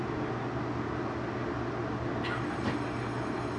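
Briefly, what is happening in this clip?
Cabin ambience of a TEMU2000 Puyuma electric train standing at a platform: a steady low hum with passengers' voices murmuring.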